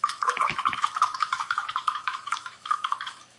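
Paintbrush swished and rattled in a cup of rinse water: a fast run of sharp clicks and splashes lasting about three seconds, the brush knocking against the cup as it is cleaned.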